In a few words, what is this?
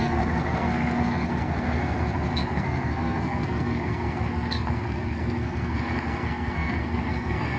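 truck engine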